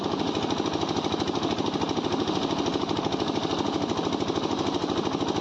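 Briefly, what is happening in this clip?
Concrete mixer's single-cylinder diesel engine running steadily under load with a rapid, even chugging, the drum turning.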